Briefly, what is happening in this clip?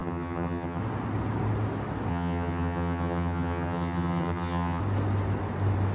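Street traffic noise with vehicles passing.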